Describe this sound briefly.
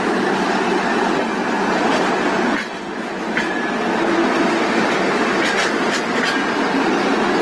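LHB passenger coaches rolling past: a steady rumble of steel wheels on the rails, with irregular sharp clicks as the wheels cross rail joints.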